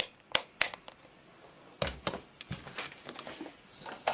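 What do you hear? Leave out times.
Scattered clicks and handling knocks.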